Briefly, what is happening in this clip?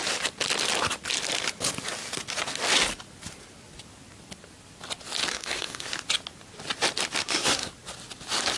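Thin plastic bag around a new laptop crinkling in irregular bursts as it is handled and pulled open, with two short quiet spells in between.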